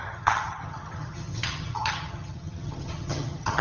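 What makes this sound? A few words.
table tennis ball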